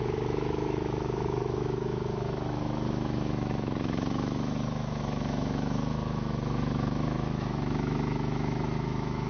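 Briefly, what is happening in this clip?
Small lawn tractor engines running through mud, their pitch shifting up and down as the throttle changes.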